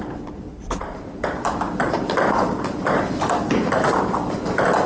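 Table tennis rally: the ball clicks sharply off the paddles and the table in a quick run of taps starting about half a second in.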